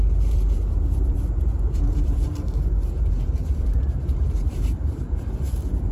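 Plastic fruit-bagging sleeve and foam net rustling and crinkling as they are pulled off a star apple on the tree, in light scratchy crackles here and there over a steady low rumble.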